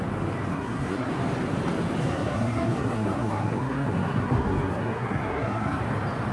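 Steady city street ambience: a continuous low hum of traffic and urban noise.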